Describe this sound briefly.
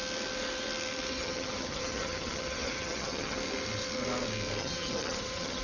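Electric dog grooming clippers running with a steady hum as they shave through a matted coat.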